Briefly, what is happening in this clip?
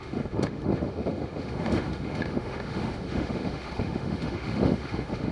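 Dog sled running along a snowy trail: a steady scraping hiss of the runners on snow, dotted with frequent small knocks and rattles from the sled, with wind buffeting the microphone.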